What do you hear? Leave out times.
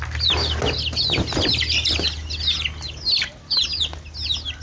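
A flock of young chicks feeding on termites, peeping in many short, high, falling chirps, with a hen clucking now and then.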